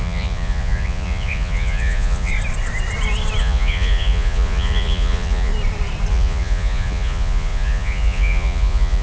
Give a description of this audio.
18:16 Berlin, Buch, Mittelbruch / Torfstich 1